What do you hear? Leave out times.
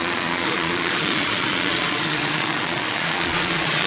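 Upright vacuum cleaner running steadily as it is pushed back and forth over carpet, with slight rises and falls in the motor's airflow noise.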